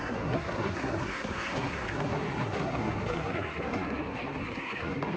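Steady engine and road noise inside a moving truck's cab, with wind rushing over the microphone.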